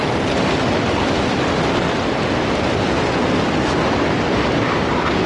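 Steady rushing noise with a heavy, fluttering low rumble: wind and moving river water on a body-worn microphone.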